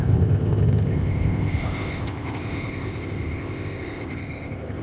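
An engine running steadily with a fast, even low pulse, easing off slightly after the first second, with faint voices behind it.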